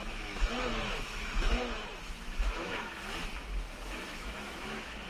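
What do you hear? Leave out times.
Kawasaki JS550 stand-up jet ski's two-stroke twin engine running under way, its pitch wavering up and down continually with the throttle.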